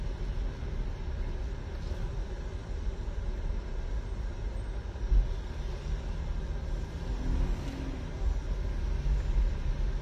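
Steady low rumble of a car heard from inside the cabin, the engine and road noise of a ride in the back seat, with a single thump about five and a half seconds in.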